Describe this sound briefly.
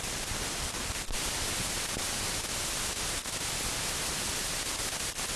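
Steady hiss of an old film soundtrack with no recorded sound, broken by three sharp clicks.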